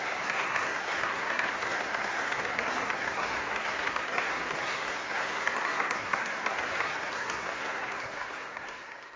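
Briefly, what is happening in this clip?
Audience applauding in a concert hall.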